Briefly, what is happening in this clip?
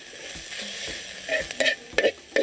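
Chopped onion and chili sizzling in a wok.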